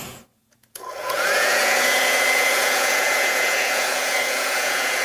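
Handheld hair dryer switched on about half a second in: its motor whine rises as it spins up, then it blows steadily with a constant high whine over the rush of air.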